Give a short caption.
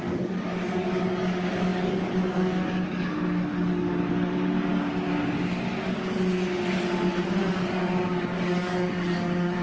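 Racing pickup trucks' engines running at speed around the circuit: several engine notes overlap and rise and fall as the trucks accelerate, shift gear and brake through the bends.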